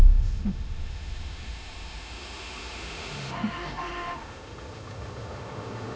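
A deep boom at the start fades over about a second into the steady noise of street traffic. A vehicle horn sounds once, briefly, a little past the middle.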